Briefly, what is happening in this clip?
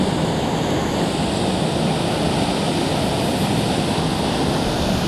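Water pouring through the gates of a small concrete river dam, a steady, even rush of whitewater.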